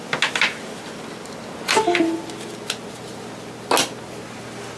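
Sharp plastic clicks and handling as an SD card is pulled out of a computer card reader: a few clicks about half a second in, a cluster with a brief falling squeak around two seconds, and the loudest click about four seconds in, over a low steady hum.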